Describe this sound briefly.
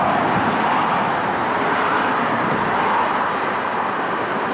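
SEPTA AEM-7 push-pull train passing close by at speed: a loud, steady rush of wheels on rails.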